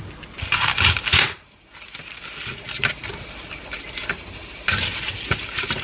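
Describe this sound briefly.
Kitchen prep sounds. Oyster mushrooms are torn apart by hand over a plastic tray.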